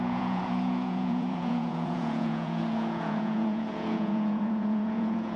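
Sports car engines running hard on a race circuit: a loud, steady engine drone that holds a nearly constant pitch as the cars pass.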